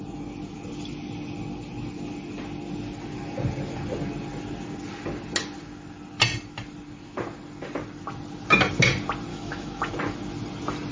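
An apple turnover made from wafer sheets frying in hot oil in a non-stick pan: a faint, steady sizzle over a constant hum. A few sharp clicks and knocks against the pan come through, loudest about six and nine seconds in.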